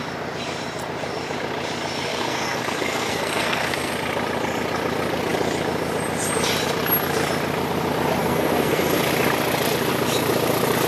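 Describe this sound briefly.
A Class 20 diesel locomotive.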